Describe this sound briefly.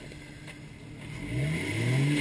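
Off-road Jeep's engine revving in short bursts as it crawls over rocks.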